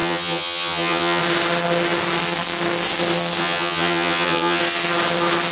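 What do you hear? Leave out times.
Pulsed fiber laser cleaner buzzing and crackling as its scanning beam ablates rust off a steel plate, the hum coming and going in short stretches.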